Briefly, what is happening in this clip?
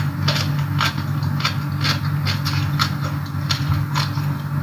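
Close-up chewing of crunchy shredded green papaya salad (som tam), a run of crisp crackling crunches and mouth clicks, over a steady low hum.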